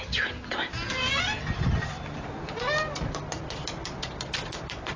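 Domestic cat meowing a few times, with pitched calls that rise and fall. Near the end comes a quick run of light clicks, about five a second.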